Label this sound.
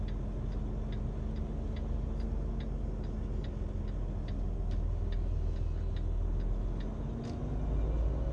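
turn signal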